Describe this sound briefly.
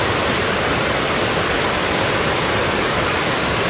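Waterfall and shallow river rapids rushing steadily, an even wash of falling and churning water.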